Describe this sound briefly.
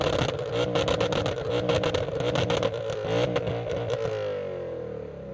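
BMW E39 M5's 4.9-litre V8 exhaust held steady at high revs with a rapid crackle.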